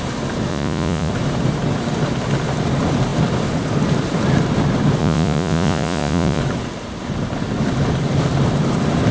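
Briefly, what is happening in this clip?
Hurricane wind gusting hard with driving rain, buffeting the microphone as a loud, steady rushing noise.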